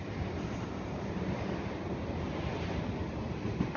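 Tangara double-deck electric suburban train running past along the platform: a steady rumble of wheels on rails.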